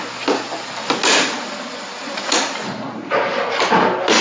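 Hard plastic clicks and knocks as attachments are fitted onto a Nerf Modulus toy blaster, four separate clicks with the sharpest snap about a second in, followed near the end by rustling handling of the plastic.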